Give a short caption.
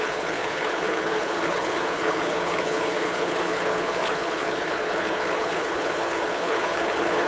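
Tractor engine running steadily on the move, heard close from on board the tractor itself.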